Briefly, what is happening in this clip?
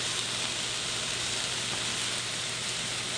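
Cubes of lean steak and asparagus sizzling steadily in a hot nonstick frying pan. A wooden spatula scrapes and clacks against the pan as the meat is stirred.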